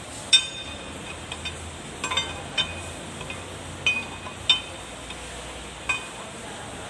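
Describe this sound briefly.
Steel spanner clinking against the nut and gear housing of a tractor's rear axle as it is worked and repositioned.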